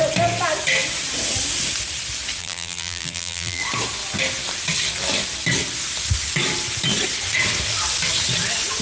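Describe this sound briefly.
Chopped meat frying in a large metal wok with a steady sizzle, while a metal spatula scrapes and knocks against the pan at irregular intervals as the meat is stirred.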